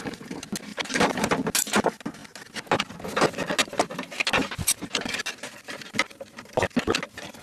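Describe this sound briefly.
3D-printed plastic blastgate being handled and pulled apart by hand: an irregular run of clicks, knocks and short scrapes of the plastic housing and disc.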